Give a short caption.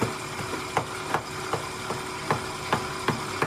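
Small hammer repeatedly striking and crushing dry, caked lumps of lead oxide powder in a shallow metal tray.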